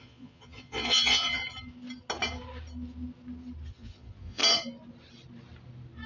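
Thin sheet-metal ring clinking three times, each clink with a brief metallic ring; the sharpest and loudest clink comes about two-thirds of the way through.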